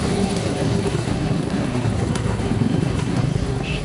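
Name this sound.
motorcycle engine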